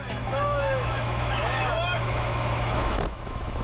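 Skydiving jump plane's engine drone heard inside the cabin, with voices calling out over it during the first two seconds. The drone dips briefly about three seconds in, then carries on.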